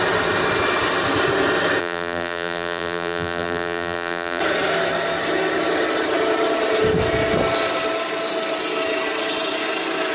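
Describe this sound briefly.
Horizontal band sawmills cutting through logs.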